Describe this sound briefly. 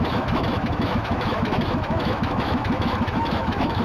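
Vintage hit-and-miss stationary engines running: a loud, steady mechanical clatter.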